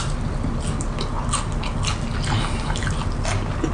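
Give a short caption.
Close-up eating sounds of a Popeyes sandwich: scattered crisp bites and soft chewing.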